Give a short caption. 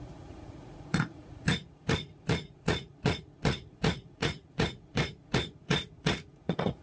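Claw hammer striking a metal grommet-setting tool.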